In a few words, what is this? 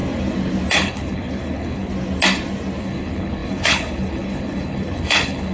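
metronome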